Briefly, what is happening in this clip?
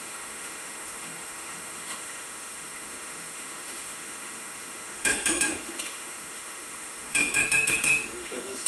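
Chicken liver curry sizzling and simmering steadily in a metal pan.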